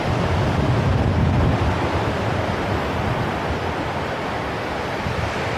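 Surf breaking on a sandy beach, a steady rush, with wind buffeting the microphone in uneven low gusts.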